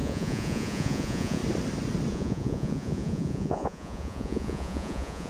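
Wind buffeting the microphone over small waves washing onto a sandy beach; the wind eases a little about three and a half seconds in.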